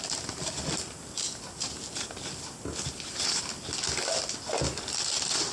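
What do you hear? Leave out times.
Crinkling and rustling of a disposable glove and the paper sheet covering the table as a small painted figure is handled and turned, with light clicks.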